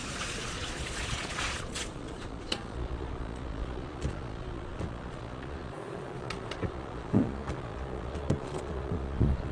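Water poured out of a metal bowl and splashing onto the ground, a steady hiss that stops about one and a half seconds in. After it come scattered light clicks and soft knocks as vegetables are handled in a wicker basket.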